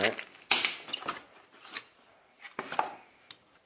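Unboxing handling sounds: a few sharp taps and knocks with rustling as items are set down on the table and picked from a cardboard box.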